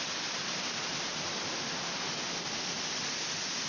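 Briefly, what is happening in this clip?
Moss Glen Falls, an 85-foot cascading waterfall, rushing in a steady hiss.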